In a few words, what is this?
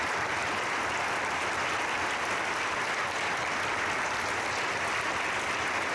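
applause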